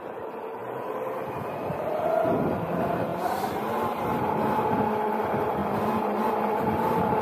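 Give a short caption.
Whine of the Sotion aftermarket electric motor on a Surron electric dirt bike under riding load, its pitch rising and falling with speed.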